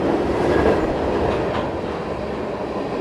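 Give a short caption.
Covered grain hopper cars of a long CN freight train rolling past close by.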